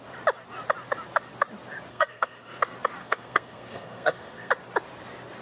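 A large green macaw making a quick, irregular string of short chirps, each one sliding down in pitch, a little more than two a second.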